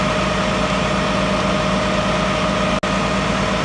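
Fire engine running steadily at the fire ground, driving its water pump: a constant loud drone with a steady hum, cutting out for an instant about three seconds in.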